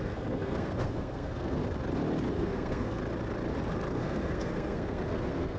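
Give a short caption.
Dirt bike engine running steadily under changing throttle as it is ridden, mixed with a steady rushing noise.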